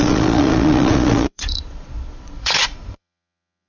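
Room noise with a steady low hum that cuts off abruptly about one and a half seconds in, then a single loud camera-shutter click near three seconds.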